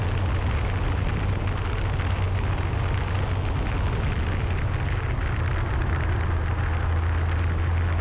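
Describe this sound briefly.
Yamaha FJR1300A motorcycle under way at steady speed: the inline-four engine drones low and steady beneath loud, even wind rush on the microphone.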